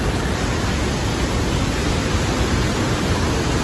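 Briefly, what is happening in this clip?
Rhine Falls: a steady, loud rush of white water pouring over the falls.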